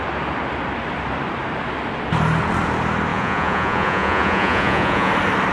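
Street traffic noise: a steady rush of passing vehicles. It steps up louder about two seconds in, with a faint low hum underneath.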